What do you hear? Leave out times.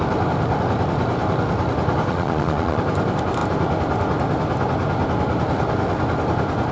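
Steady low rumble of outdoor background noise, unchanging throughout, with faint scattered ticks over it.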